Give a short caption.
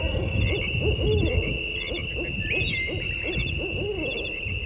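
Nature ambience of animal calls: a steady high trill runs throughout.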